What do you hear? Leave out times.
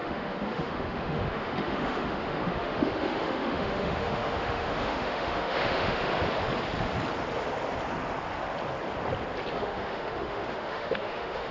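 River water rushing past a kayak through a fast, shallow riffle, with wind buffeting the microphone.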